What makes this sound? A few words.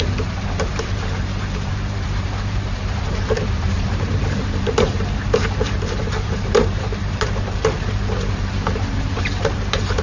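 spatula in wok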